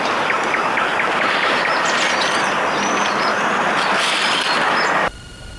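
Outdoor lakeside ambience: a steady hiss with small birds chirping and a run of short ticks over it. It cuts off abruptly about five seconds in.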